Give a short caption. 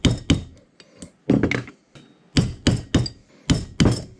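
Brass hammer striking a brass drift to drive the front bearing out of a Dorian right-angle milling attachment's housing.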